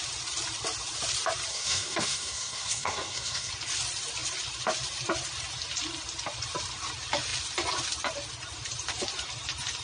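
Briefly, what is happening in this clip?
Pork belly pieces frying in oil with chopped garlic and onion in a nonstick pan, sizzling steadily while a wooden spatula stirs them. Sharp, irregular clicks and pops sound throughout as the spatula scrapes and knocks the pan and the fat spatters.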